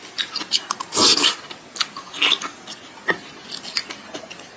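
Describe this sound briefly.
Close-up chewing and wet mouth sounds of a person eating beef bone marrow, with many short smacks and clicks.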